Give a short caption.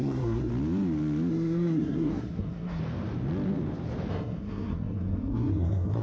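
KTM motocross bike's engine being ridden hard, its pitch rising and falling over and over as the rider opens and shuts the throttle through the turns and gears, over a steady rush of noise, heard from the rider's helmet camera.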